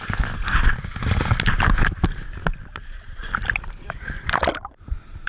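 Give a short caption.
Water splashing, sloshing and gurgling right at the waterline of a pontoon boat's plastic drums as the boat moves, heard close up with many sharp splashes.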